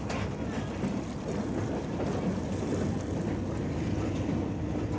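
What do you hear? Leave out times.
Norfolk Southern freight train's cars rolling across a long wooden trestle bridge: a steady rumble with a few scattered faint clicks of wheels over the rail.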